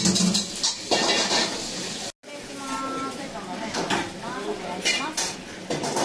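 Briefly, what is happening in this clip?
Ramen shop kitchen din.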